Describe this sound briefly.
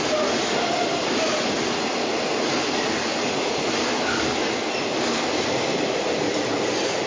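JR Freight container train passing close by at speed: a steady loud rush of steel wheels on rails with repeated clacks over rail joints.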